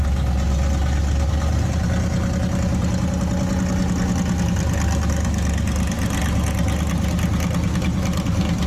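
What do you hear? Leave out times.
Engines of classic American cars running at low speed as they roll past one after another, a deep steady engine note throughout.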